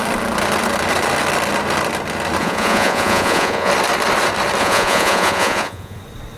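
Trumpet played with extended technique: a rough, rattling rush of breath noise with a low buzzing pitch under it in the first half, cutting off abruptly about five and a half seconds in.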